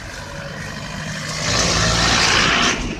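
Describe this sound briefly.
A city bus driving past close by.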